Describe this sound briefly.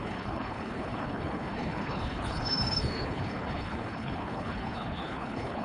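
Steady outdoor traffic noise.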